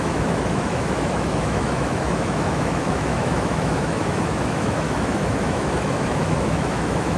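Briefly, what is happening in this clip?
Waterfall: a steady, unbroken rush of falling water, even throughout with no separate splashes.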